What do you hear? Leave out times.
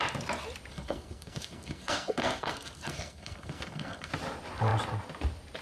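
Plastic and cardboard toy packaging crinkling and rustling as it is handled, broken by sharp clicks and knocks.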